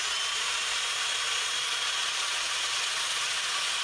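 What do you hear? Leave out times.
Power drill running with a number 8 bit, drilling a hole through the metal battery tray.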